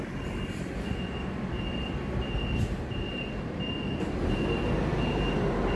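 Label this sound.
vehicle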